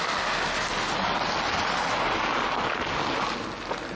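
A car driving past close by, its tyre and engine noise swelling and then fading near the end.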